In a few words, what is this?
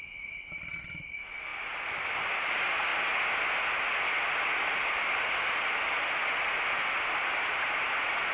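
leopard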